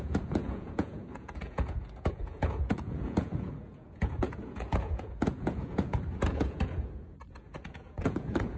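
Aerial firework shells bursting in a dense barrage, many sharp bangs a second, with short lulls about three and a half seconds in and again near the end.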